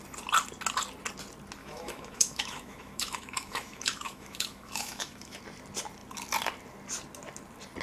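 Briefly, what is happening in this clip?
Close-up crunching and chewing of extra-crispy fried chicken, with many quick, irregular crackles as the battered crust is bitten and chewed.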